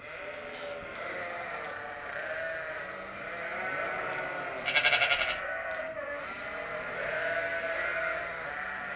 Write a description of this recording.
easter sheeps on the meadow, international soundmap : social ambiences/ listen to the people in & outdoor topographic field recordings